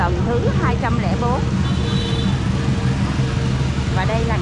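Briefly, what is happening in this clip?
Steady low rumble of street traffic.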